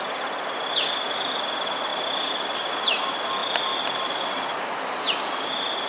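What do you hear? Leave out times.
Steady, high-pitched drone of insects.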